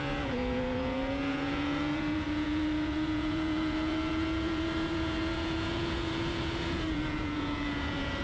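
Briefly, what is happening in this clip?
Sport motorcycle engine at full throttle on track, heard from onboard.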